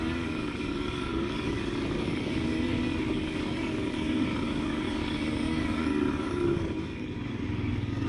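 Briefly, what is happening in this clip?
Suzuki TS100 dirt bike's two-stroke single-cylinder engine running while being ridden, its pitch rising and falling with the throttle.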